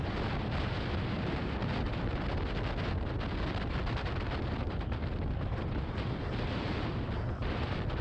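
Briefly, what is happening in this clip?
Wind buffeting a GoPro Hero 7's microphone during a fast sled ride, mixed with the sled's runners scraping over the snow.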